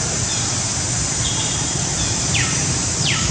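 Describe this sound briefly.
Steady outdoor background of low rumble and hiss.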